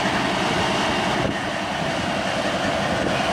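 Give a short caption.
Diesel freight trains passing: locomotive engines running and freight cars rolling along the rails. The sound changes abruptly several times between different trains.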